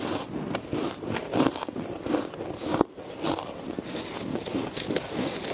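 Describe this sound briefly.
Crunching of snowy freezer frost: gloved hands scooping and squeezing the powdery frost, and bites and chewing of packed frost, in a dense run of irregular crunches.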